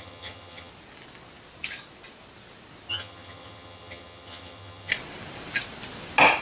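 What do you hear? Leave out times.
Metal wire being bent and twisted with pliers: scattered light metallic clicks and ticks.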